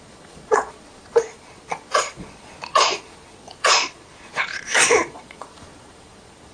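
A baby squealing with delight in about six short squeals, one after another, the loudest near the middle.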